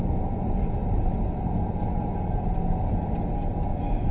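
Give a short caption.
Engine and tyre noise heard from inside a car's cabin as it drives slowly: a steady, muffled rumble with a faint constant hum.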